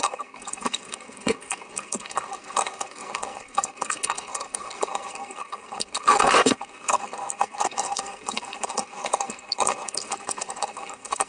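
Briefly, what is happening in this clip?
Tap water running into a stainless steel sink while a scouring pad scrubs the steel blades of a pair of scissors, with frequent small metallic clicks and clinks of the blades and a few louder knocks.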